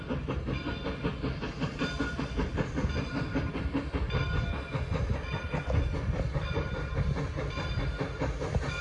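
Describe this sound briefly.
Steam excursion train hauled by 2-8-0 steam locomotive 3716 rolling by.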